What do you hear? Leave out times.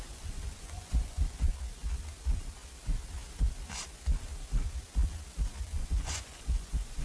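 Pen writing on a paper journal page, close-miked: a quick, irregular run of soft low taps from the pen strokes, with a few faint scratches of the nib on paper.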